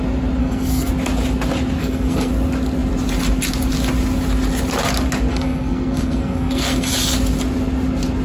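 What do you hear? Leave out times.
A sheet of printing paper rustling as it is peeled off an inked woodblock and handled.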